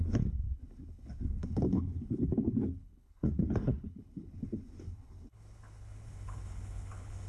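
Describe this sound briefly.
A wooden book plough (ploughing press) pushed back and forth along a clamped book block, its blade shaving strips off the edge of coarse handmade paper.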